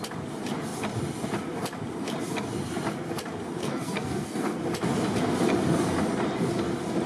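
A 600 HP Snow pipeline compressor engine, a large four-stroke double-acting gas engine, running: a steady mechanical clatter with many sharp clicks over a hissing background, louder from about five seconds in.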